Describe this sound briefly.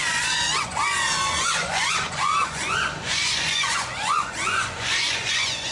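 FPV racing quad's brushless motors whining in flight, the pitch sweeping sharply up and down again and again as the throttle is punched and chopped.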